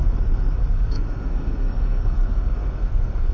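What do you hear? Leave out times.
Steady in-cabin road noise of a car driving on a snow-covered road, picked up by the dashcam's microphone: a loud, constant low rumble of tyres and engine.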